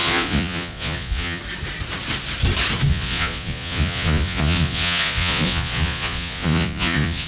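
Two people wrestling and scuffling: a continuous run of thuds, knocks and rustling, with a few grunts and short shouts.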